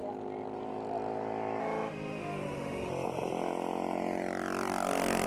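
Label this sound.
motorcycle engine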